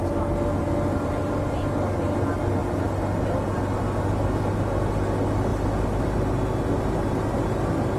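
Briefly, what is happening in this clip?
Vintage bus engine running steadily as the bus drives along, a low drone with a fainter whine that slowly rises and falls in pitch.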